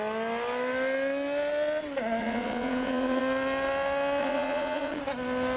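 A vehicle engine accelerating hard, its pitch climbing steadily and dipping briefly twice, about two and five seconds in, as it shifts up through the gears.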